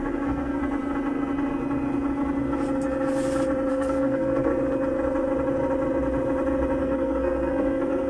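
Vibration platform's motor running with a steady buzzing hum. Its higher tone grows stronger about halfway through.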